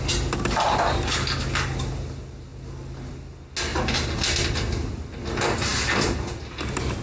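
Small metal clicks and scrapes of standoffs being threaded by hand into a metal case panel. They come in short bursts, with a quiet pause in the middle.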